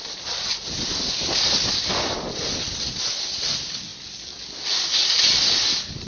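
Wind rushing over a skier's goggle-mounted camera microphone, mixed with skis scraping the snow through the turns. The hiss surges and fades every second or so.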